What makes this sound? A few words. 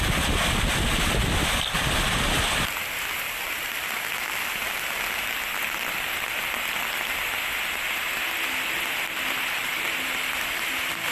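rain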